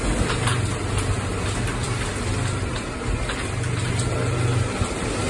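Steady wind and rain noise around a sailboat in a cyclone, with a low rumble that swells and fades every second or two.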